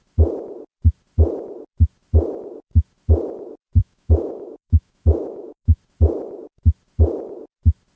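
Heart sounds of aortic regurgitation at about one beat a second. Each beat is a pair of short low heart sounds, and the second is followed at once by a high-pitched diastolic murmur that fades away before the next beat. Heard at the lower right of the sternum, this murmur points to aortic root disease such as an aortic aneurysm.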